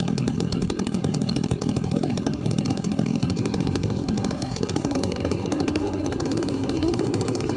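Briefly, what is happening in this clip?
Petrol brush cutter engine running.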